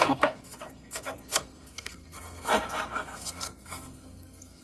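A wooden stick stirring and scraping butter and sugar in a small bowl, in short, irregular gritty strokes.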